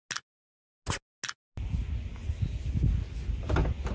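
Three brief clicks in dead silence, then steady wind noise on the microphone, with a sharp click near the end as a Dodge Durango's driver door is unlatched and pulled open.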